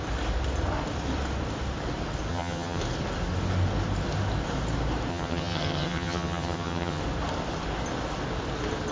Carrer de Joan Blanques, Barcelona, España - Rain20042020BCNLockdown
Recording made from a window during the coiv-19 lockdown. It's raining and you can also hear several sounds from the city streets. Recorded using a Zoom H2n.
Catalunya, España, 20 April, 09:00